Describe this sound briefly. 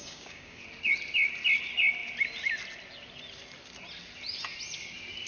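Small birds chirping.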